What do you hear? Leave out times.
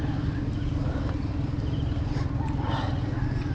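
Steady low rumble of riding a mountain bike up a concrete road: wind on the camera's microphone and tyre noise.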